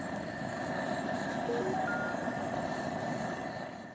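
Rat-burrow fumigator blowing sulfur smoke into a rat hole, running with a loud, steady mechanical noise that fades near the end. A few short, stepped tones sound about halfway through.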